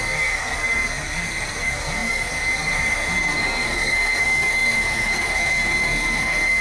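Electric 700-size RC helicopter hovering at low head speed, running steadily with a constant high-pitched whine over the rotor noise.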